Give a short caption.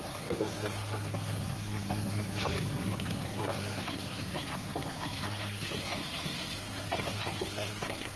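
Electric trolling motor humming steadily, with small water slaps and ticks against the boat hull.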